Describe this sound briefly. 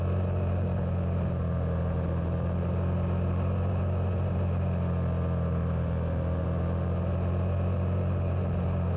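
Quarter midget race car's small single-cylinder engine running steadily at racing speed, heard from on board over a heavy low rumble.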